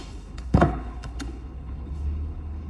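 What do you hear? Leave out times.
Acetate cloth tape being pulled off the roll and worked into place by hand, a run of crackles and small clicks.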